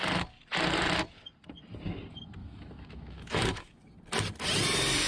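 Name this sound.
impact driver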